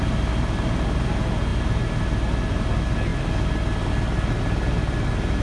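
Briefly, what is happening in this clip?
Helicopter's engine and rotor running steadily in flight, heard from inside the cabin: a deep, rapid, even beat of the rotor under a few thin, steady whining tones.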